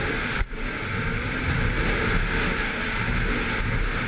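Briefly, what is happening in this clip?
Ski-Doo MXZ 850 snowmobile's two-stroke engine under throttle, climbing a hill.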